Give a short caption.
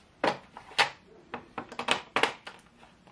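Plastic lip gloss and lipstick tubes clicking and clattering against each other and an acrylic drawer organizer as they are moved by hand.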